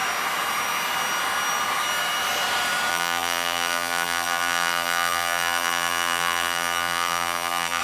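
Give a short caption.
Electric heat gun running steadily, a fan-blown rush of hot air with a faint steady whine, aimed at wet epoxy resin paint on a tile to push it into lacing.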